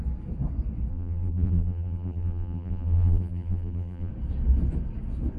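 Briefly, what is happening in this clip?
WKD electric commuter train heard from inside the carriage while running: a steady low rumble of wheels on rail with scattered clicks, and a faint motor whine that slowly rises in pitch.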